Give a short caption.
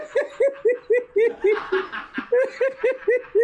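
A person laughing hard and long.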